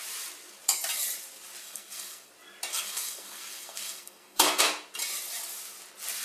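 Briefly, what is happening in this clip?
Metal spatula stirring and scraping whole roasted spices around a stainless steel pan: a dry, scratchy rustle of seeds and leaves in repeated strokes, with several sharp clinks of metal on metal.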